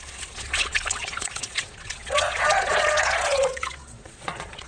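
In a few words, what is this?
rooster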